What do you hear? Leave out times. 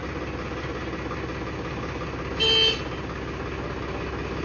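Powertrac Euro 50 tractor's diesel engine running steadily at low revs.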